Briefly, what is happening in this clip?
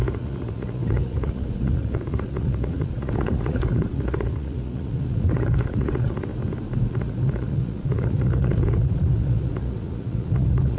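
Uneven low rumble of wind buffeting and road noise on a dashcam's microphone while riding in traffic, with scattered small knocks and a few louder gusts.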